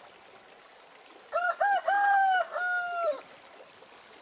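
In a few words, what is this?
rooster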